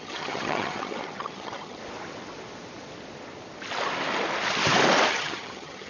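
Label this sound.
ocean waves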